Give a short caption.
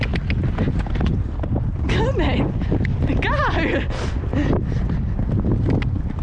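Hoofbeats of a horse moving fast along a grass track, with heavy wind rumble on the rider-mounted camera's microphone.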